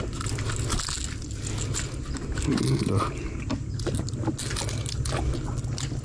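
Scattered light clicks and rattles of a metal fish lip-gripper and lure hook being handled on a landed mangrove jack, with a dull thump about two and a half seconds in, over a low steady hum.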